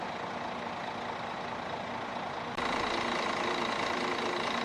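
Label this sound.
bus engine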